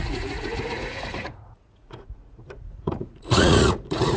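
Cordless drill/driver backing out the mounting screws of a wall-mounted EV charging station. It runs for about a second and a half, rising slightly in pitch, then stops. After a pause with a few small clicks, a short louder burst spins up and back down, followed by another brief one.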